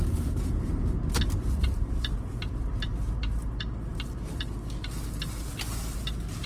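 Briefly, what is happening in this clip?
Cabin sound of a 2013 Range Rover Sport 5.0 V8 being driven.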